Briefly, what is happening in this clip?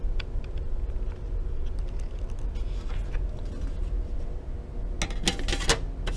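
Hands handling an opened MacBook Pro: a few faint clicks early.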